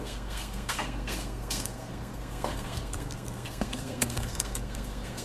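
Scattered clicks of a computer mouse and keyboard keys, over a low steady hum.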